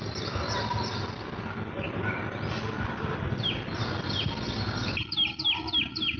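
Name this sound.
bird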